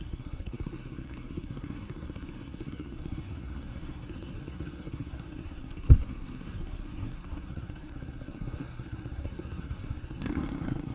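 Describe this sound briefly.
Yamaha WR250F's single-cylinder four-stroke engine running low and steady.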